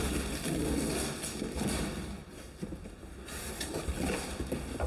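Cardboard shipping box being opened: the tape on top cut and the flaps pulled open, with irregular scraping and rustling of cardboard and a sharp knock about two seconds in.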